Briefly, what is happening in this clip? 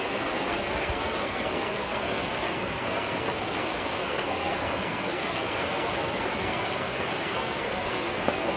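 River water rushing steadily, an even unbroken wash of flowing-water noise.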